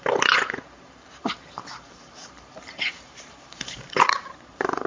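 A French bulldog puppy barking in short bursts, the loudest about half a second in, then giving a brief rumbling growl near the end.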